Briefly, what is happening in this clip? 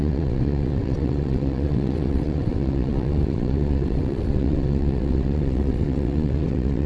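Steady cabin noise of an Airbus A320 in flight on approach: a constant low drone of engines and airflow, heard from inside the passenger cabin.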